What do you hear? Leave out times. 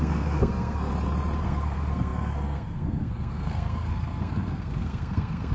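Farmtrac 60 PowerMaxx 55 hp tractor's diesel engine running steadily under load while pulling an 8-disc harrow, at low revs.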